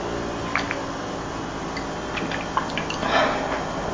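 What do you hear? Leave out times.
Wet mouth sounds of a person sipping from a mug.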